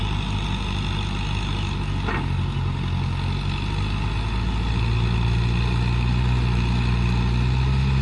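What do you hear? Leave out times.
Kubota tractor's diesel engine running as it tills a flooded, muddy paddy, the engine note rising and falling repeatedly as the load changes, and growing louder as the tractor comes closer.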